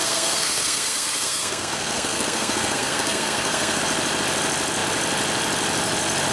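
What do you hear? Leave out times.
Motobecane moped's small two-stroke single-cylinder engine running steadily on its stand after its first start on a new CDI ignition coil.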